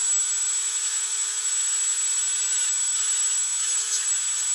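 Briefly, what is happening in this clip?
Flexible-shaft rotary tool with a small burr whining steadily as it grinds excess solder off the inside of a brass padlock case.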